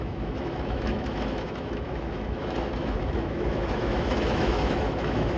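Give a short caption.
Heavy rain falling steadily, heard from indoors through a window pane: an even rushing noise with a low rumble underneath.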